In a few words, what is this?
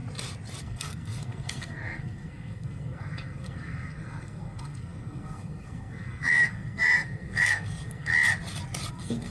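crow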